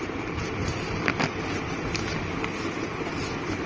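Sheet of paper being folded back and forth into accordion pleats: soft handling rustle with a few crisp creasing clicks, over a steady background hiss.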